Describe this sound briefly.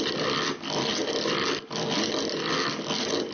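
An aerosol spray can hissing in bursts with short breaks, coating nails with black paint. After a brief pause, a drill bit grinds steadily into hardwood to bore a pilot hole.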